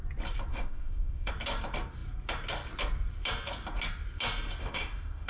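A shop press driving a shaft seal into the aluminium housing of a Bosch VE injection pump, heard as a string of irregular metallic clicks and knocks over a faint low hum.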